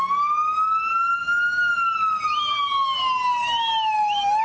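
Police siren on a slow wail, its pitch climbing for about two seconds, falling slowly, then climbing again near the end.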